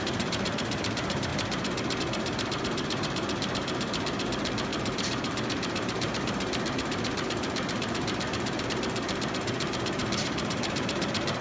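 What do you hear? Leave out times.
Six-line facial tissue folding machine with two embossing sets running at speed: a steady machine hum with a rapid, even clatter from the folding and embossing rolls.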